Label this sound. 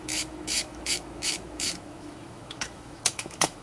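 ratchet wrench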